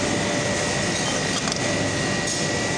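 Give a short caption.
Steady machinery noise on a fridge/AC compressor assembly line: an even hum with a couple of steady whining tones and scattered light clicks and knocks.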